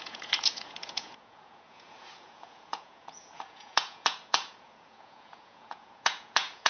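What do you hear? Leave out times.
Ratcheting screwdriver clicking as bolts are run in on an engine's crankshaft oil seal housing.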